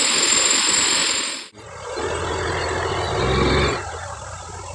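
A loud, steady rushing hiss cuts off suddenly, giving way to a motorbike engine running. The engine rises to a brief rev about three and a half seconds in, then drops back to a lower, steady rumble.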